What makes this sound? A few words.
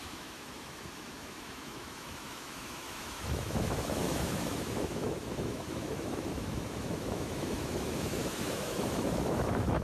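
waves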